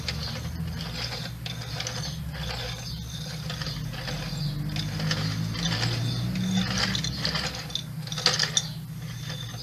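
Plastic wheeled toy clicking and rattling as a small child pushes and presses it along a hard floor, its wheels and mechanism giving a run of quick ratchet-like clicks, with a few louder clicks near the end.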